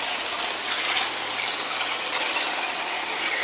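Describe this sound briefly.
HO-scale model locomotive running along its track: a steady, high mechanical running noise of its small motor and gearing, with many small clicks from the wheels on the rails.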